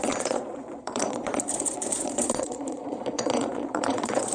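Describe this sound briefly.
Glass marbles rolling through a wooden Cuboro marble run: a continuous rolling rumble through the grooves and tunnels of the beech blocks, with many sharp clicks and clacks as the marbles drop, strike the wood and knock against each other.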